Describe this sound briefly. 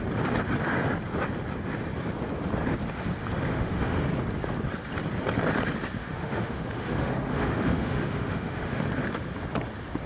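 Wind rushing over the camcorder microphone as it moves downhill, mixed with the hiss of snowboards sliding through snow.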